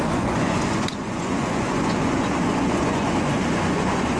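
Tractor-trailer fire burning hard, a steady rushing noise full of crackle, with one sharp pop about a second in.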